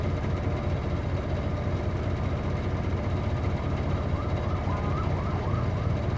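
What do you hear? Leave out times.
Detroit Diesel Series 60 engine of an MCI D4000 coach bus, heard from on board, running steadily at an even pitch.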